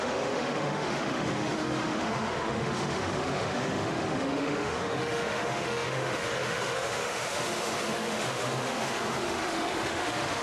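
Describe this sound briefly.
A pack of factory stock dirt-track race cars running at racing speed, their engines blending into one steady, loud sound.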